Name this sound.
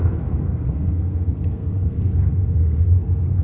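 ambient rumble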